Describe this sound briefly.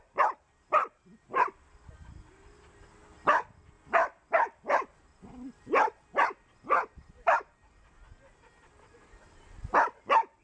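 Dog barking in short, sharp barks, in quick runs of two to five with pauses between.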